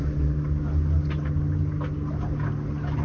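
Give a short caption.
Steady low engine hum holding one pitch, over a wavering low rumble, with a few faint clicks.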